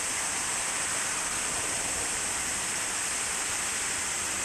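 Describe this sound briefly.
Water pouring steadily over low stepped weirs in a small river: a continuous rush of falling water.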